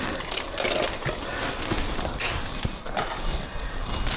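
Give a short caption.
Kitchen handling noises: a large head of cabbage being turned in a stockpot of simmering water and its softened leaves pulled off. Scattered knocks and clatters sound over a low steady hum.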